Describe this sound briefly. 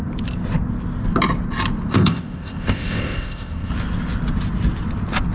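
Scattered sharp clicks and light metallic taps as a pick tool and fingers release the fuel filter's retaining clips and unplug the fuel sensor connector on a Mercedes Sprinter diesel engine. A steady low hum runs underneath.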